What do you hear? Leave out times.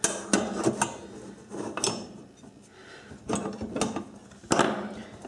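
A steel machinist's combination square and rule being handled and set against a metal pie pan.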